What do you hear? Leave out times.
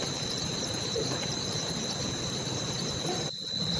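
Night insects keeping up one steady, high, thin trill over a constant hiss, breaking off briefly a few times.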